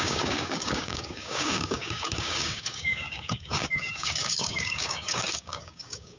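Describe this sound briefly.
Knife blade digging and scraping in soil, with irregular crunches, scrapes and small knocks as the earth around termite mushrooms is loosened.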